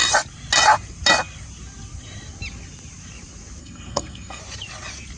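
A metal utensil clanks against metal cookware three times, about half a second apart, each strike ringing briefly. The noodles are then handled more quietly in the pot, with one small click near the end.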